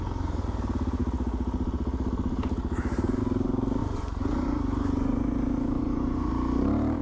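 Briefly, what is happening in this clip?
Suzuki DR-Z400SM's single-cylinder four-stroke engine running as the bike is ridden.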